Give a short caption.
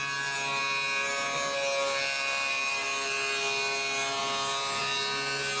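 Table saw with a stacked dado blade running steadily.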